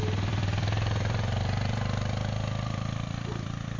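Suzuki KingQuad ATV's single-cylinder four-stroke engine running as the quad drives off, steady in pitch and slowly fading as it moves away.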